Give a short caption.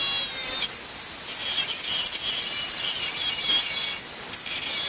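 A handheld power tool's abrasive wheel grinding into metal and throwing sparks. The motor's whine wavers in pitch as the load changes.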